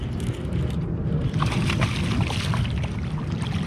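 A hooked spotted bay bass splashing and thrashing at the water's surface as it is reeled in, a run of splashes starting about one and a half seconds in, over a steady low rumble.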